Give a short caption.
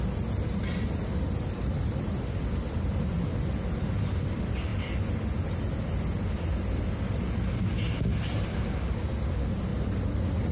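A steady, high-pitched chorus of summer cicadas over a low background rumble.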